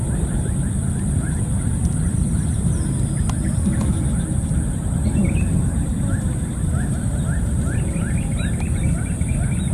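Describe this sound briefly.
Outdoor wildlife ambience: a steady high-pitched insect drone with many short, rapidly repeated chirping calls, over a low rumble of wind or handling noise.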